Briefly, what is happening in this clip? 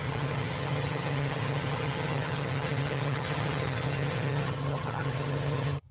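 Steady whirring hum and rushing air of an electric fan running.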